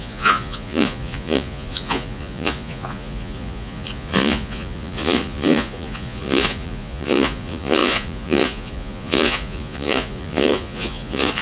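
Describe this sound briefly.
Matcha-powdered ice crunched between the teeth.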